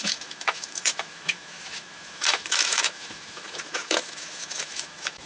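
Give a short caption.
A metal pencil tin and its pencils being handled: a string of sharp metallic clicks and clinks.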